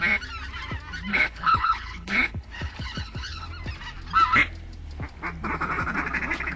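A large flock of geese honking as it flies overhead, many calls overlapping. About five and a half seconds in, the sound thickens into a denser, steady stretch.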